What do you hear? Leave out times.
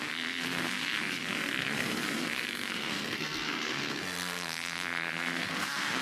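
Motocross bikes racing over a dirt track, several engines revving hard, their pitch rising and falling again and again as the riders work the throttle and shift gears.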